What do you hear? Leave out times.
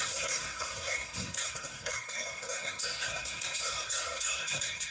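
Many cowbells on a herd of brown cattle clanking at irregular, overlapping moments as the cows walk and graze, making a continuous jangle of ringing tones.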